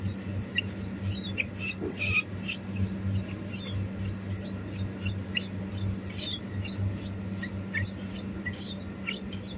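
Bulbul nestlings begging while being hand-fed: a faint, continuous run of short, high chirps, several a second, with a couple of brief rustles in the nest.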